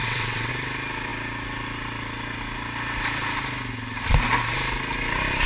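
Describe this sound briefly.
ATV engine running while the quad is ridden over sand and dirt, its pitch rising and falling with the throttle.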